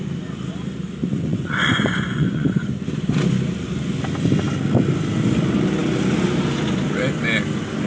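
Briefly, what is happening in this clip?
Vehicle engine running at low speed with tyre and cab rumble, heard from inside the cab as it drives slowly over a dirt track.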